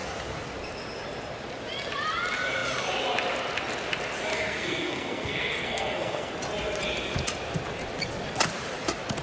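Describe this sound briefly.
Badminton rally.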